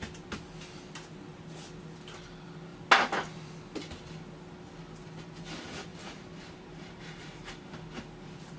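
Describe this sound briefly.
Two short hissing squirts of expanding spray foam from an aerosol can, with many light taps and clicks between them as the foam is worked into the gaps around a window ledge.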